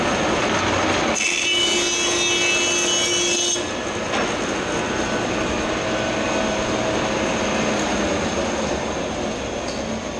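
Grizzly thickness planer running, with a board feeding through the cutterhead for about two seconds on a light finishing pass, the cut louder and higher-pitched with a whine over the running noise. A single knock follows just after, then the planer runs on empty.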